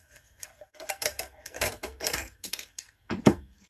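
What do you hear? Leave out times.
Hand tools and gloved hands working on the metal parts of an old pressure gauge as it is taken apart: irregular scraping, clicking and knocking in bursts.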